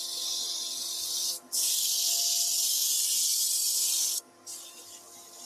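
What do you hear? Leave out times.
Abrasive paper held against a wooden tealight holder spinning on a wood lathe.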